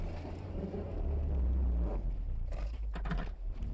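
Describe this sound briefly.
Frontera 4x4's engine labouring under load on a steep dirt climb.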